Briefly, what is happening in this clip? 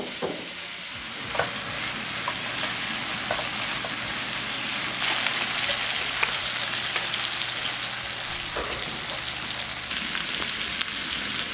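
Thin-sliced beef brisket sizzling loudly as it stir-fries in a hot frying pan.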